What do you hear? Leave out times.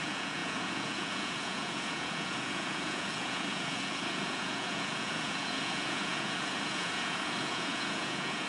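Medical helicopter running on the pad before lift-off: a steady turbine whine over the rotor and engine noise, unchanging throughout.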